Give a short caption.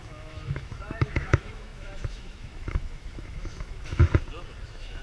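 Futsal being played on an indoor wooden court: the ball being struck, giving several sharp knocks, amid short high shoe squeaks on the floor and players calling out.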